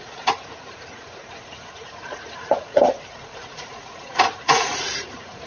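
A few scattered light clicks and taps, the loudest about two and a half seconds in, followed near the end by a brief half-second hiss or rustle.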